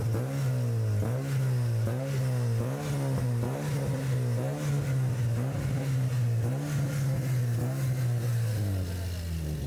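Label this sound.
car engine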